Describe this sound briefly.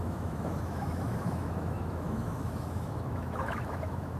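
Small waves lapping on a pebble lakeshore.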